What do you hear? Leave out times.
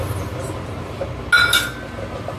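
Steel utensils clinking against a stainless steel pot as jaggery is tipped in from a steel cup.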